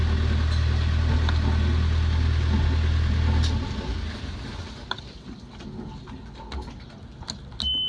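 Yanmar marine diesel engine running smoothly, then shutting down about three and a half seconds in. A few clicks follow, and a steady high beep sounds for about a second and a half near the end.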